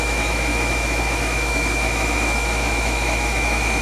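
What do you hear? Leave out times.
Residential air-conditioner condensing unit running steadily: a deep compressor hum under fan noise, with a faint steady high whine. The compressor is staying on and not cutting out, a sign that the refrigerant charge is now above the low-pressure threshold.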